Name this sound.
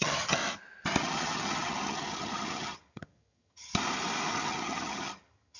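gas torch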